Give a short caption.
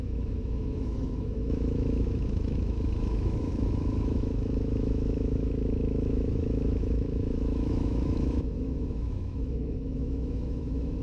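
Suzuki DR-Z400SM supermoto's single-cylinder four-stroke engine running under way, with heavy wind noise on the helmet-mounted microphone.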